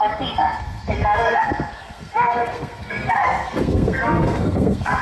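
A person laughing in repeated short bursts, with a low rumble joining in about three and a half seconds in.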